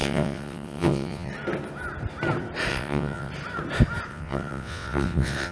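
A crow cawing in two runs of about four caws each. Footsteps knock on steel stair treads in between.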